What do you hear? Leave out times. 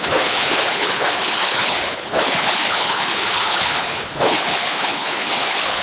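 Concrete pump pushing concrete through the hose.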